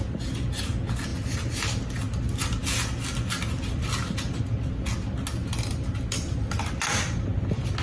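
Paper and envelopes being handled and cut: a run of short rustles and snips, with one louder crinkle about three-quarters of the way through.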